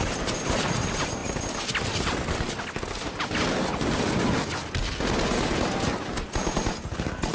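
Battlefield gunfire: many rifles and machine guns firing at once, with rapid machine-gun bursts growing denser in the second half.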